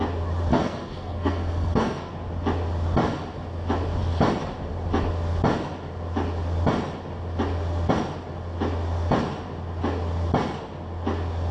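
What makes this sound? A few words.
pile driver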